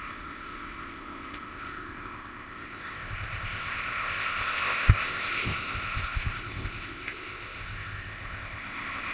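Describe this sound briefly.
Honda off-road trail motorbike engine running under way, heard from a helmet-mounted camera.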